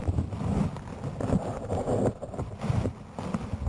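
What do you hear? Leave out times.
Handling noise from a camera sealed in a balloon payload box as it is picked up and moved: irregular bumps, knocks and rubbing, with voices nearby.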